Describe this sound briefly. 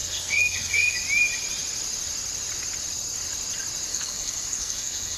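Steady high-pitched insect chirring, like crickets, in the open air.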